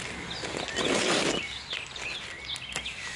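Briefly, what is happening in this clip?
Close handling noises.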